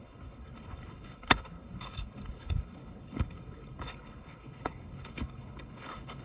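Flat steel pry bar working under asphalt shingles to break the seal and reach the nails: scattered metal scrapes and clicks, with a sharp knock about a second in and another about three seconds in.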